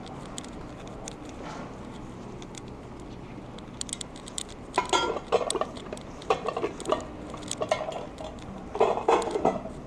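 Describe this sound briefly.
Kitchen dishes and utensils being handled: scattered light clicks.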